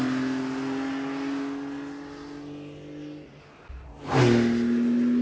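Porsche 911 Turbo S twin-turbo 3.8-litre flat-six passing close by under power. Its exhaust note comes in suddenly, then fades and sinks slightly in pitch as the car pulls away. About four seconds in, a second loud pass begins and holds a steady engine note.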